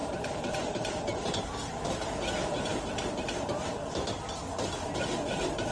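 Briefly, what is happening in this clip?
Stir-frying in a wok: a metal ladle scraping and knocking against the wok at an irregular pace, with the food sizzling, over a steady rushing background from the gas wok burner.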